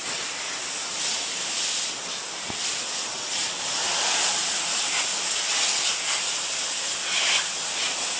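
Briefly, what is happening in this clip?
Water jet from a 3000 psi pressure washer spraying against plastic lawn chairs. It makes a continuous hiss that swells and fades as it goes.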